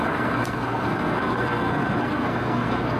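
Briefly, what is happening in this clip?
1998 Heltos VS32B-UL heavy-duty drill press running with a steady whine.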